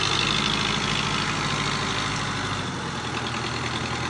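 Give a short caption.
Fiat 640 tractor's four-cylinder diesel engine running under load as it pulls a loaded sugarcane trolley.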